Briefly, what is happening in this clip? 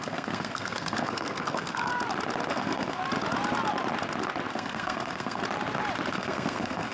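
Paintball markers firing rapid, continuous strings of shots, with voices shouting over them.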